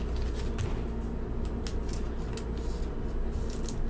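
Trading cards being handled by hand: faint, scattered clicks and light rustles of card stock sliding and tapping together.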